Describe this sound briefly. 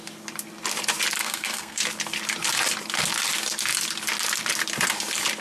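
Gallon Ziploc plastic bag crinkling and rustling as hands press the air out of it and squeeze it around the marinated meat inside.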